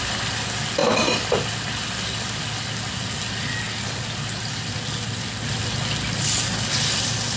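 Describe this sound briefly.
Sauce sizzling and bubbling in a frying pan while a wooden spoon stirs and bastes. A few sharp knocks against the pan break through.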